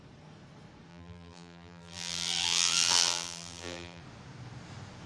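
Corded electric drill run in one short burst of about two seconds, a hissing whir whose pitch rises as it spins up, driving a screw into a wooden bed panel.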